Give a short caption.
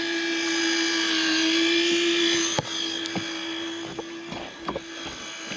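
Conventional slow-pitch jigging reel cranked fast.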